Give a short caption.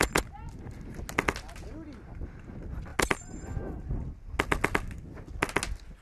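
Airsoft rifle firing short rapid bursts of a few shots each.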